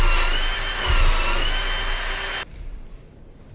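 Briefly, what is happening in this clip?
Milwaukee cordless drill driving fasteners through hull planks into the boat's wooden frames. Its motor whines in long runs, the pitch dipping and rising as each fastener bites and seats, with brief stops between fasteners.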